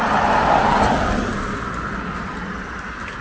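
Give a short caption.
A car passing along the street.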